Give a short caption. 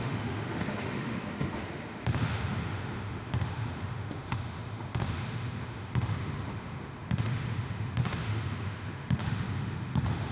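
Basketball dribbled on a hardwood court, with irregular bounces echoing around a large empty arena.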